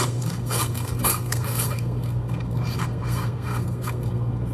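Close-miked eating of head-on shrimp: irregular crisp clicks and crunches of shell being peeled and chewed, over a steady low hum.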